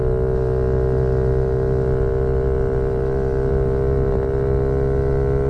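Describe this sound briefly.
Honda CRF50 pit bike's single-cylinder four-stroke engine running flat out at a steady high pitch, held at the top of its revs in third gear.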